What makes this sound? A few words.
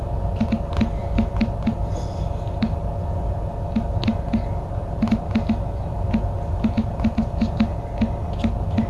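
phone tapping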